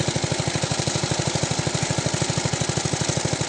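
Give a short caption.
Quick, irregular clicking and knocking from hands working at the engine of a Locke reel mower.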